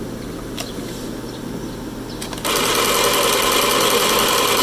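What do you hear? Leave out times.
Canon DS-8 Super 8 film camera running its motor-driven mechanism.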